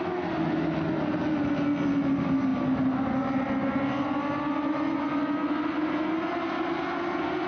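Race car engines running on an oval track. Their pitch sinks for the first few seconds, then climbs steadily again as the cars accelerate.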